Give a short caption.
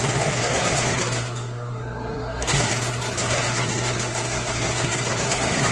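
Industrial sewing machine stitching a seam on an upholstery cover in long runs, speeding up and slowing down.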